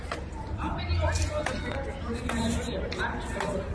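Four sharp smacks, each a single short hit about a second apart, the second the loudest, over a steady low rumble and faint murmuring voices.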